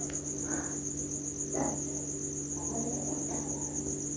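A steady, high, fast cricket-like trill over a faint low hum, with a few soft rustles of fabric being handled.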